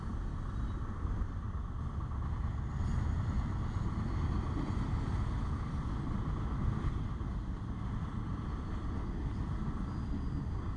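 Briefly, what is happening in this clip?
Double-stack intermodal freight cars rolling past a road crossing: a steady low rumble of steel wheels on rail, with a few brief faint squeaks and clanks.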